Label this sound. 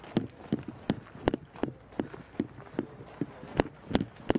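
footsteps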